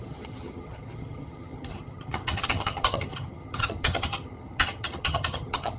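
Typing on a computer keyboard: three quick runs of keystrokes, starting about two seconds in, as a user name is typed.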